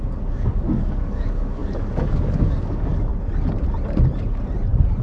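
Steady wind and water noise aboard a small fishing boat at sea.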